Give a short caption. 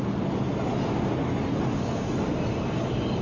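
R142 subway car running at speed between stations, heard from inside the car: a steady rumble of wheels on rail, with a few sharper knocks over the track.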